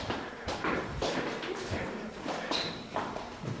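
Footsteps on a concrete floor, about two steps a second, with a brief high squeak about two-thirds of the way through.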